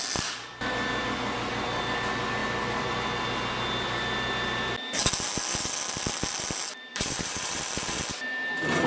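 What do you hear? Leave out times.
Arc welding on steel.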